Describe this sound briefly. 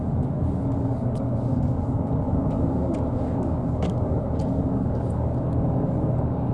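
Steady low engine rumble, with a few faint scattered ticks over it.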